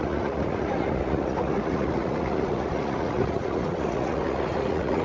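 Steady low rushing noise with a faint hum underneath: wind over the microphone on a cruise ship's open top deck, together with the ship's machinery.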